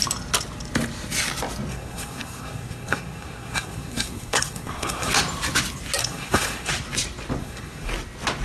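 Scattered light taps, clicks and faint paper rustles as a card template and pencil are handled against a carved wooden half hull, with one sharper click about five seconds in.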